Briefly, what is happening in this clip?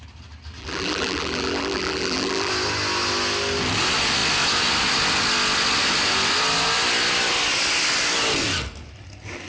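Drag-racing car engine: a loud run tapers off to a low rumble.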